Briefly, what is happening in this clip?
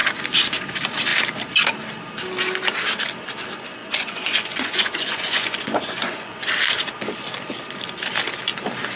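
Metal nail stamping plates in their plastic packaging being handled and slid into the slots of a storage pouch: a steady run of crinkles, rustles and light clicks.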